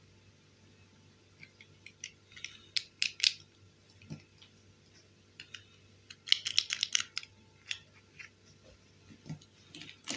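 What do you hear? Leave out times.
Plastic toy dolls and their clothes handled close to the microphone: irregular clicks, taps and rustles of plastic and fabric.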